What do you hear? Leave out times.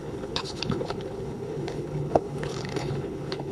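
Ragdoll kittens playing on the floor: scattered faint taps, clicks and scuffles over a steady low hum.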